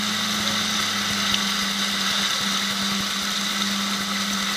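Jet ski engine running steadily under way, a constant low drone with an even hiss of water spraying off the hull.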